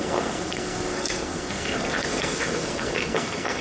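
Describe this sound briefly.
A person biting into and chewing large spirals of fusilli pasta in sauce, with scattered short mouth clicks and smacks.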